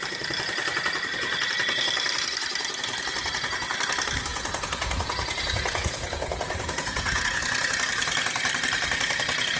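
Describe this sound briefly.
Roadwork machinery running: a small engine-driven machine with a fast, steady rattle over the engine of a mini excavator.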